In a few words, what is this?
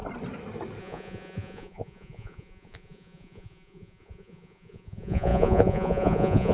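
air bubbles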